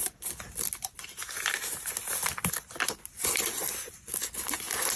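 Hands rubbing and pressing paper scraps flat onto a book page: irregular short rustles and scrapes of paper, the pieces freshly glued and being smoothed down because they are not lying flat.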